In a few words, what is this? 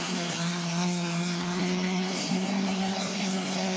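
semi truck engine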